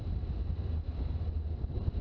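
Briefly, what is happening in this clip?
Toyota HJ61 Land Cruiser under way: its turbo-diesel straight-six and the road noise make a steady low drone, with a thin steady high tone above it.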